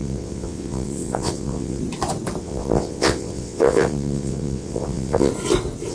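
Scattered light clicks and knocks of hands handling a cloth pad and the metal handle of a kettle over a charcoal fire, the loudest pair about three and a half seconds in, over a low steady background noise.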